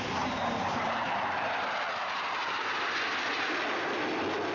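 Jet engines of a pair of fighter jets flying past overhead: a steady, loud roar.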